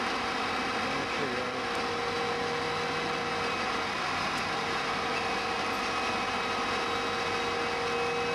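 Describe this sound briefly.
Aerial ladder platform fire appliance's engine running steadily, a continuous drone with a strong hum.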